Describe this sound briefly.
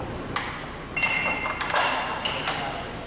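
Metal pieces clinking and knocking against the steel tooling of a sheet-metal folding machine as they are handled. A few strikes ring on briefly as high pings.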